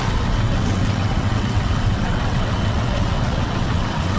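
City street ambience: a motor vehicle's engine running nearby as a steady low rumble, over an even hiss and faint voices of passers-by.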